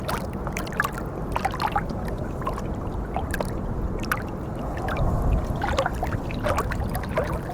Quartier des Bruyères, Ottignies-Louvain-la-Neuve, Belgique - Wavelets
Wavelets on the Louvain-La-Neuve lake. Just near, people tan because it's a very hot day.
Ottignies-Louvain-la-Neuve, Belgium